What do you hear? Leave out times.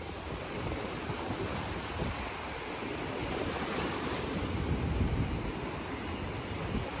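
Ocean surf.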